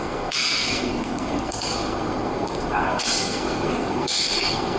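A person eating steamed shellfish with her hands up close: three short, sharp bursts of eating noise, about half a second in, past three seconds and past four seconds, each dying away within half a second, with a few faint ticks between.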